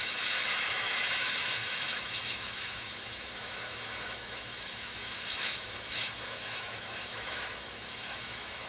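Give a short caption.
Airbrush spraying Mr. Metal matte-aluminium metallic paint: a steady hiss of air and paint that swells and eases a little as the trigger is worked. It runs at an air pressure the painter thinks may be too low.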